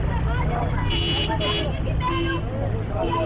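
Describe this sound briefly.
A crowd of men talking and shouting over one another in street traffic.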